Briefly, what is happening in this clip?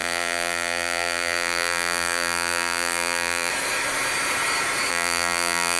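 Craft heat tool blowing steadily, drying wet alcohol ink on paper panels.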